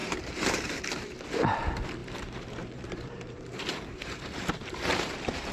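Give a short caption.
Dry fallen leaves rustling and crackling, with the clicks of straps and buckles, as tree-climbing spikes are strapped onto the legs. The sound is irregular, with a few sharper knocks and louder rustles throughout.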